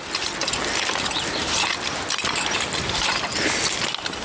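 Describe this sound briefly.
Hand-pushed star-wheel cultivator worked back and forth through loose garden soil, its rotating star tines scraping and rattling with many irregular clicks. It is drilling freshly sown grain down into the soil.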